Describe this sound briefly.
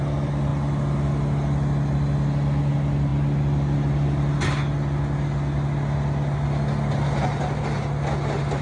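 Wood chipper engine running steadily at high speed.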